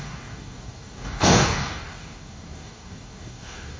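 A person's single short breath, about one and a half seconds in, over quiet shop room tone.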